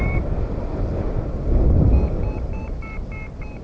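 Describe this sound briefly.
Paragliding variometer sounding.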